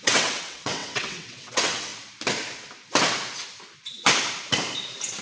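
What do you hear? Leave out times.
Badminton rackets hitting a shuttlecock in a rally.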